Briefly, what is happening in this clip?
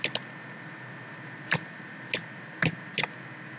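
Computer mouse clicking at an irregular pace, single clicks and quick pairs, over a faint steady hiss with a thin high whine.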